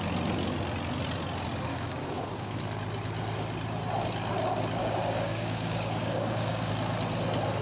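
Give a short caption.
XtremeAir XA41 aerobatic monoplane's piston engine and propeller running at low power while it taxis, a steady drone.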